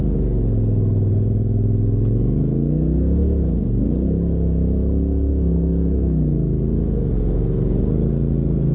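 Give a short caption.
Polaris RZR side-by-side's engine heard from inside the cab while crawling a rough dirt trail.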